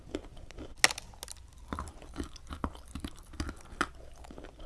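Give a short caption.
Close-miked crunching and chewing of chalk and clay lumps, an irregular run of crisp bites and crunches.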